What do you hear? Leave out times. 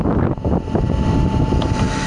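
Comeng electric train at the platform.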